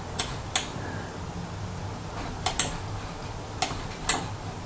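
Computer mouse clicks: about six sharp clicks, mostly in close pairs, over quiet room tone.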